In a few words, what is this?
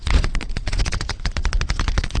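clicks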